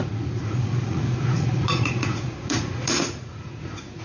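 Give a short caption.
Hammer tapping along the metal edge of an Isuzu truck radiator's top tank.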